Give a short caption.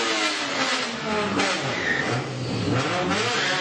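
Several car engines revving hard at once, their pitches rising and falling over one another again and again, with tyres spinning and squealing in burnouts.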